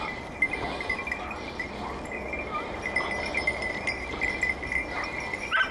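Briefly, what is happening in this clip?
A hunting dog's collar bell tinkling steadily as the dog works through the scrub.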